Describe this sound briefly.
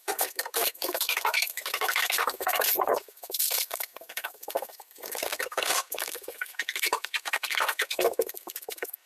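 Irregular rustling and scraping from clothes being handled in a bag and a phone being moved about in the hand, with short pauses between the bursts.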